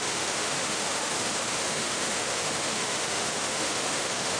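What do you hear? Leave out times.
Nabegataki waterfall's thin curtain of water pouring into its pool, a steady rushing hiss.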